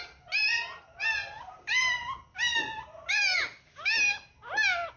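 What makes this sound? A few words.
puppy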